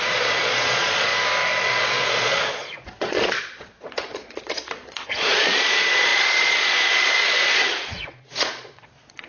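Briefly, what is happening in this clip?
Dyson V15 Detect cordless stick vacuum switched on and off again and again.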